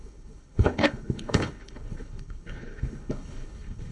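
Sharp metallic clicks and clacks of a folding multitool and small metal enclosure parts being handled, a quick cluster about a second in and one more click near the end.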